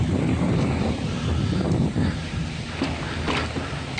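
Wind rumbling on the microphone and bicycle tyres rolling on pavement while riding a mountain bike, with a few faint clicks about three seconds in.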